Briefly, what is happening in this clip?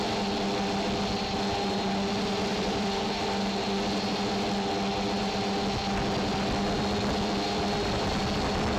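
A small camera drone's electric motors and propellers heard from its own onboard camera: a steady loud hum with a high whine over it, and wind rumbling on the microphone.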